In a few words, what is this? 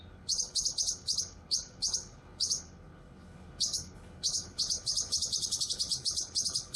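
leafbird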